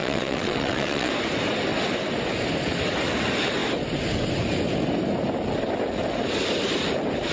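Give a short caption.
Loud, steady rush of wind over a helmet-mounted camera's microphone during a skydiver's freefall.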